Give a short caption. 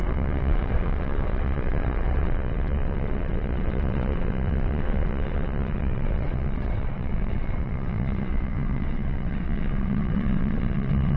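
Honda Click 125i scooter's single-cylinder engine running at riding speed under heavy wind rush on the microphone.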